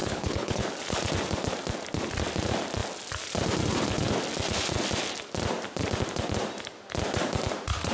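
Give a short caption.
Amateur fireworks display: aerial shells and cakes bursting in a dense, rapid string of crackling pops and bangs.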